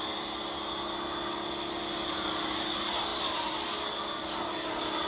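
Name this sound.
pressure washer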